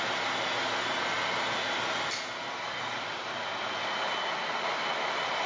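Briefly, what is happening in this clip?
JR Shikoku Kiha 32 diesel railcar standing at the platform with its diesel engine idling: a steady hum made up of several held tones.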